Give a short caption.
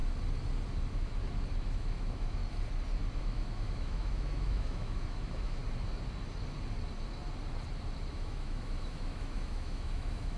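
City street ambience.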